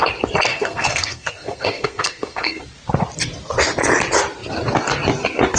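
Close-miked eating sounds: wet chewing and lip smacks from a mouthful of curry and rice, in short irregular clicks, with fingers squishing rice into curry gravy on a steel plate.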